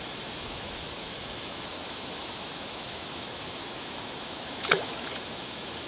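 A carp rod swishing once through a cast, a single sharp whoosh that drops quickly in pitch about four and a half seconds in, over a steady outdoor hiss. Earlier, a small bird gives a short series of high thin notes.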